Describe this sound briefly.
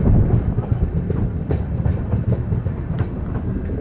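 Running noise of a moving LHB passenger coach heard from its open door: a steady low rumble of wheels on the track with wind.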